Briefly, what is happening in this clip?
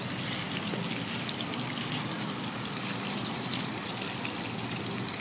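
Banzai Silly Splash Chameleon toy sprinkler, fed by a garden hose, spraying a low fountain of water that patters and trickles onto the grass: a steady, faint hiss with small scattered drip sounds. The spray is weak, not shooting up very high.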